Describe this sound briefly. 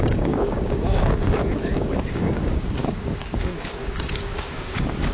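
Wind buffeting the microphone in a heavy, fluttering rumble, with footsteps crunching on loose gravel.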